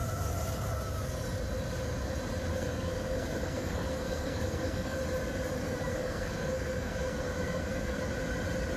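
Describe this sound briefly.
Union Pacific freight train passing fast over a grade crossing.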